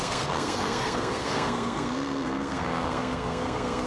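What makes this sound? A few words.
dirt bike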